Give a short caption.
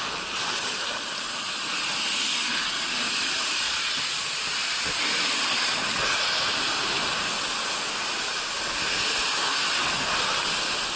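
Water rushing and spraying down a water slide under a rider's inflatable tube: a steady, loud hiss of water with a few low thumps as the tube bumps along the flume.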